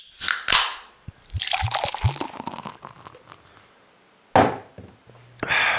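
Beer being opened and poured into a glass: two sharp clicks, then a fizzing pour with a few short low glugs, a sharp knock a little past halfway, and a short fizzy hiss near the end.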